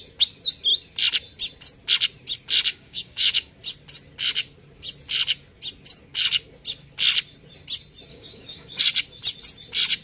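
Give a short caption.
Orange-bellied leafbird (cucak cungkok) singing a long string of short, sharp chirping notes, the "tembakan" (shot) phrases.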